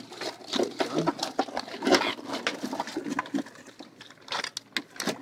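Live Dungeness crabs in a wire-mesh crab trap, their shells and claws clicking, scraping and knocking against each other and the wire as they are pulled out by hand: a quick, irregular run of sharp clicks and rattles.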